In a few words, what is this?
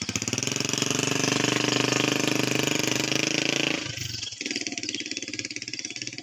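engine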